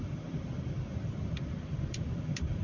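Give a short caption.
A car driving, heard from inside: a steady low road-and-engine rumble with scattered sharp clicks.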